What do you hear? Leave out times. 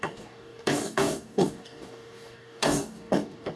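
Hammer blows on a wooden-handled chisel cutting a mortise into a hardwood stool seat, in quick bursts of three to five strikes with short pauses between. The chisel is driven straight down to sever the wood across the grain.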